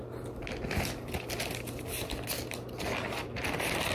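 Sheets of paper rustling and crinkling as a handful of notes is handled and leafed through, loudest near the end, with a few soft handling knocks.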